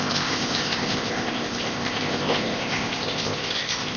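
Hot water pouring steadily from an electric kettle into a 20-ounce bottle, tailing off near the end as the pour stops.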